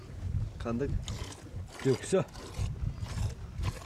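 Low rumbling noise among a goat herd, with a few short calls: one about a second in and two brief ones bending downward a little past the middle.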